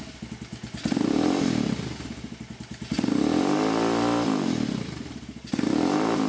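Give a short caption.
Keeway TX200's single-cylinder four-stroke engine, breathing through an aftermarket KOZI muffler on stainless steel Demak piping, idling steadily.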